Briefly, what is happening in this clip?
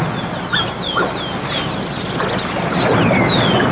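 Black-necked swan cygnets peeping: a scattering of thin, high whistles, each falling in pitch.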